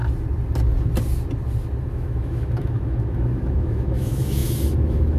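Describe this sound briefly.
Steady low road and engine rumble inside a moving car's cabin.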